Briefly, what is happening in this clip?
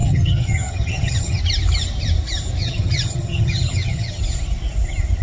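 Outdoor bird chorus.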